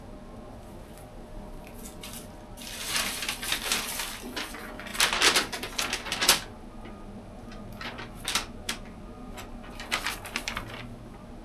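Crinkling and rustling of a paper tattoo stencil being handled and pressed onto the arm, in several irregular bursts, loudest about four and a half to six and a half seconds in.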